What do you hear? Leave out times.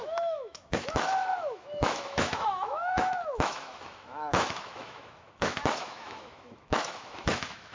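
Fireworks going off.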